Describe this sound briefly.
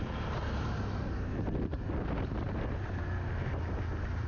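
Can-Am off-road vehicle's engine running steadily under way, a deep low drone, with wind buffeting the action-camera microphone.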